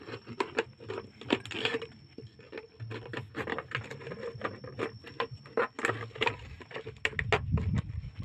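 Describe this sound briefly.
Rapid, irregular clicking and tapping.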